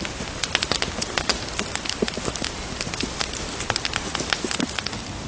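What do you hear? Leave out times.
Wood fire crackling in a small twig-burning camp stove: irregular sharp pops and snaps, scattered unevenly.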